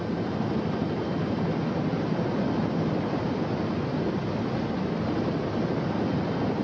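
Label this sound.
sea and wind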